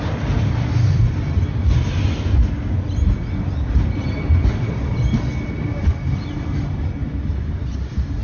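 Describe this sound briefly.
Container freight train's wagons rolling past close by: a steady low rumble of steel wheels on the rails, with occasional sharp clanks and faint high wheel squeals.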